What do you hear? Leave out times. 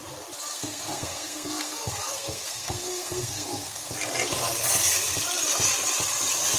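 Eggs and chopped vegetables frying in oil in a metal wok-style pan, sizzling.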